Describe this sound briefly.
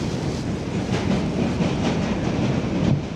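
Heard from inside an R142 subway car running on the rails: a steady noise of wheels and car.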